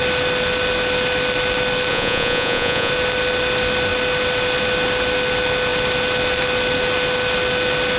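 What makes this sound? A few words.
electrical hum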